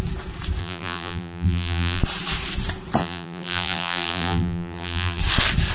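Plastic bubble wrap rustling and crinkling as it is pulled off a cardboard box, with the box being handled and a few sharp clicks.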